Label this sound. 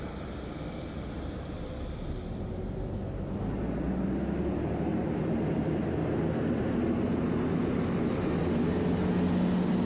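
tow truck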